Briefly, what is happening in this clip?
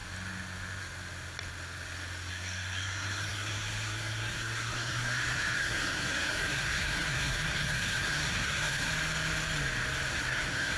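Onboard sound of a Kawasaki Zephyr's air-cooled inline-four engine pulling along a road, with wind rushing over the microphone.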